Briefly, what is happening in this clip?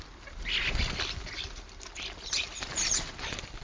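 A flock of common starlings crowded on a bird table.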